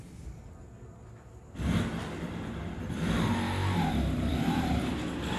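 A motor vehicle's engine running, coming in loud about one and a half seconds in, with its pitch rising and falling.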